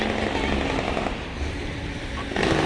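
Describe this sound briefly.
Cars passing on a road.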